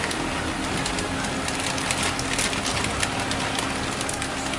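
Hot sauté pan of mushrooms sizzling and crackling as shredded vegetable slaw is shaken into it, over a faint steady low hum.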